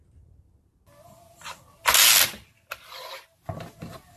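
Cartridges and a rifle magazine being handled on a plywood Podavach U-Loader: one short, loud scraping rush about two seconds in, then a few softer knocks and rubs.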